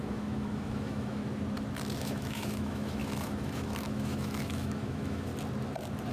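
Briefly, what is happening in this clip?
Large kitchen knife slicing through toasted-bread egg sandwiches on a wooden cutting board: scattered crunches and crackles of the toasted crust and light taps of the blade, over a steady low hum.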